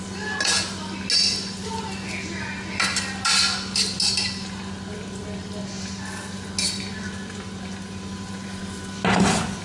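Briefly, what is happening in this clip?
A serving utensil knocking and scraping against a pot as rice is scooped out onto paper plates: scattered clinks and taps.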